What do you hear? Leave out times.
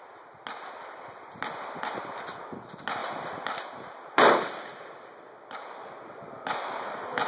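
Suppressed .22 AR-15 rifle firing rapid strings of shots in two runs.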